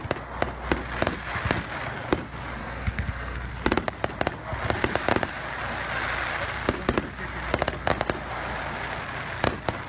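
Phantom Fireworks display shells bursting overhead in irregular succession: sharp bangs and quick runs of crackling reports, with a stretch of hiss around five and a half to six and a half seconds in.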